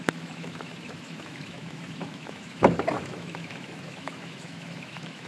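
Light rain pattering on still swamp water, a soft hiss dotted with small drop ticks. There is a sharp tap about a third of a second in and a louder cluster of taps near three seconds, as of drops striking something hard close by.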